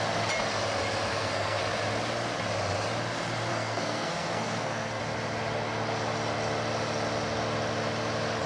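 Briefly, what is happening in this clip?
John Deere farm tractors' diesel engines running under load while one tractor pulls the other, stuck in mud, with a tow rope.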